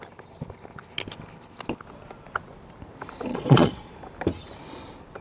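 Scattered clicks and knocks of a screwdriver and small metal parts being handled against a plastic chainsaw housing during disassembly, with one louder knock a little before halfway.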